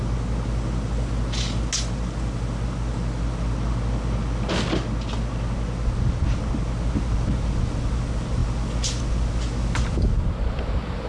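Diesel engine of a Kubota KX71 mini excavator running steadily, with a scattering of sharp knocks, the loudest a little under five seconds in.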